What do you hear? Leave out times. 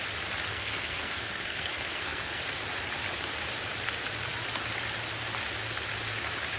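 Light rain falling steadily: a faint, even patter with scattered soft drop ticks.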